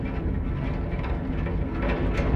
This recording uses two contact microphones to pick up the vibrations made by the wind passing over a metal wire fence. The weather wasn't overly windy, but enough to have an effect on the object. I used two Jrf contact microphones a Sound Devices Mixpre-D and a Tascam DR-100 to make my recording.